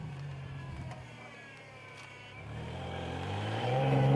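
Pickup truck's engine running low and steady, then revving higher and louder over the last two seconds as the truck pushes its plow through deep snow.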